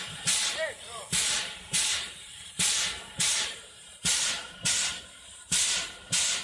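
Borsig-built steam tank locomotive FCL 353 standing with steam up, giving off short sharp hisses of steam in a steady rhythm, in pairs about twice a second.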